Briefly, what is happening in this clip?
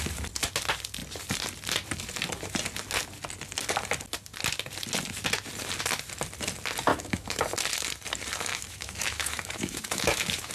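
Blocks of gym chalk being crushed: a dense, unbroken run of crunches and crackles.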